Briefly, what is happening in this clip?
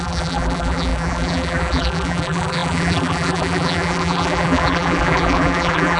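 Outdoor ambience with many short, high bird chirps.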